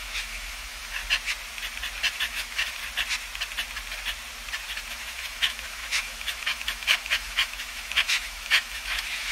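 Extra-fine steel nib of a TWSBI ECO fountain pen scratching on paper in quick, short strokes as Japanese characters are handwritten. The sound is faint, with a brief pause near the middle.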